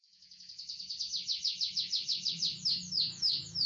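Domestic canary singing: a fast trill of repeated downward-sweeping high notes that starts quietly and quickly grows loud, the notes slowing and lengthening toward the end.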